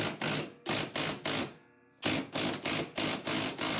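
Clarke brushless cordless impact gun hammering in a rapid series of short bursts, about three a second, with a short pause about two seconds in. It is undoing a heat-loosened engine mounting bolt, which is nearly off.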